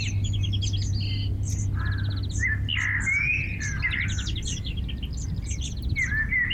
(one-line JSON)
{"title": "Dessau-Roßlau, Deutschland - Schrebergartenanlage | allotments", "date": "2013-06-14 20:03:00", "description": "Schrebergarten - Piepsen aus einen Nistkasten, Vogelgesang, Kirchenglocken, Motarradknattern vom Weitem | Allotment - peeps out a nest box, bird singing, ringing church bells, far away rattle of a motorcycle", "latitude": "51.85", "longitude": "12.25", "altitude": "59", "timezone": "Europe/Berlin"}